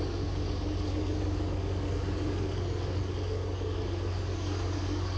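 Diesel engine of a road roller running steadily at a constant speed, a loud low hum.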